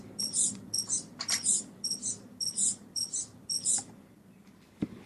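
Bittle X robot dog's head-pan servo whining in short, faint, high chirps, about two a second, as the looping program swings the head back and forth. The chirps stop about four seconds in, and a single click follows a second later.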